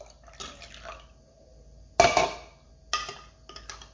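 Lemon juice poured into blueberry syrup in a glass measuring cup, with a sharp knock about halfway through, then a spoon clicking against the glass as the mix is stirred.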